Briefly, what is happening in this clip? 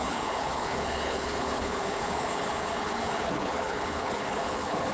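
Ecovacs Deebot N78 robot vacuum running steadily across a hardwood floor: the even whir of its suction fan and brushes, with a faint thin high whine.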